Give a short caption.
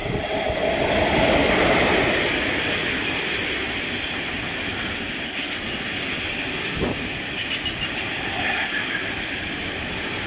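Freight train passing close on an electrified line.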